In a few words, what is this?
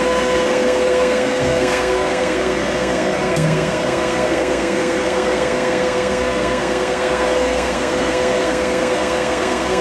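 machine hum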